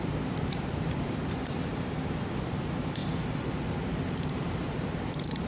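Hand ratchet working a bolt on the diesel cylinder head: a few single metal clicks and taps, then a quick run of ratchet pawl clicks near the end, over a steady low hum.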